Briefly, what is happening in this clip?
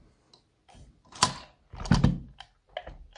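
A brass key-in-knob lock cylinder being set and clamped into a small bench vise: a series of separate sharp clicks and knocks.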